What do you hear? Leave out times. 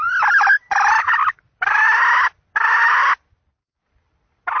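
Junglefowl hen giving her 'ngekek' mating-solicitation call, the hen's signal that she is ready to mate.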